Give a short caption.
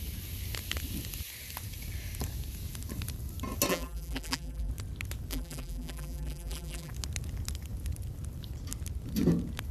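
Wood fire crackling in a small wood-burning stove under a pan.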